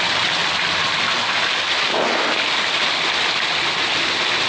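Flowing water rushing down a stone-lined channel: a steady, even hiss with no break.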